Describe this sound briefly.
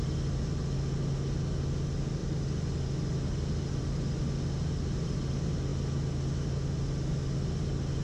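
Helicopter in flight: a loud, steady drone of rotor and engine with a strong low hum that does not change.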